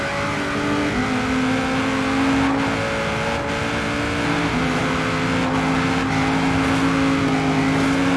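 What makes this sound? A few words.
race car engine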